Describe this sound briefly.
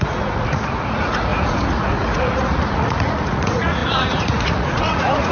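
Volleyball rally on an outdoor hard court: sharp smacks of hands and arms on the ball, with players shouting in bursts over steady background chatter. The loudest shouting comes late in the rally.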